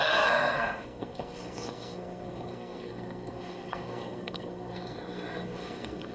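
A person's breath, loud and sudden, just after the start and fading within about a second. After it comes a faint steady hum, with a single click about three and a half seconds in.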